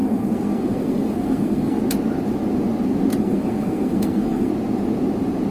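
Steady cabin rumble inside a Boeing 777-300ER taxiing, the engines at low taxi power. Three faint sharp ticks come about one and a half, two and a half and three and a half seconds in.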